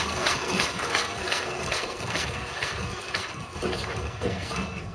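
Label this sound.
stationary engine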